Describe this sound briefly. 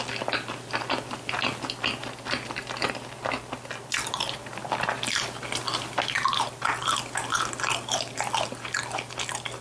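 Chewing and crunching of crisp Korean glazed fried chicken pieces (dakgangjeong), a steady run of short crackles from bite after bite.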